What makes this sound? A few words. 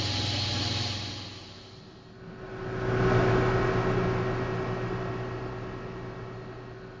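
mist spray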